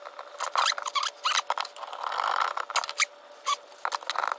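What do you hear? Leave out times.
Irregular small clicks, taps and light rattles of metal parts being handled: a brass proportioning valve, its bolts, nuts and washers being fitted to a steel bracket by hand.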